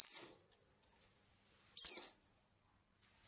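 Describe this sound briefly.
Female white-eye (pleci) calling.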